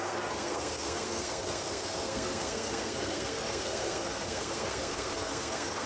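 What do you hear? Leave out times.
Philips PowerCyclone 4 XB2140 bagless canister vacuum, 850 W motor, running steadily with the crevice nozzle on the hose, sucking debris out of a thick shag carpet: a loud, even motor whine and rush of air.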